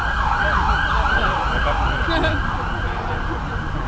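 Emergency vehicle siren in yelp mode, a fast repeating swooping wail about three cycles a second, that stops about two and a half seconds in, over a low steady rumble.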